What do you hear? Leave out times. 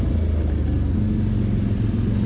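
ATV engines revving hard through mud, the engine note rising and falling over and over.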